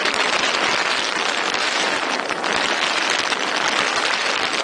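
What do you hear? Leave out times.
Rushing wind buffeting the microphone, a loud steady roar of air with no clear engine note, from the fast airflow of a paramotor's spiral descent.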